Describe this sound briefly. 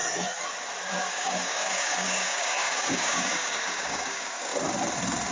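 Corded electric drill running steadily with its bit working in a bolt hole in a pickup bed floor, grinding metal away to open up the hole.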